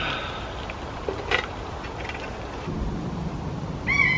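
Short high-pitched animal calls: one just after the start and a longer one near the end, with a sharp click in between.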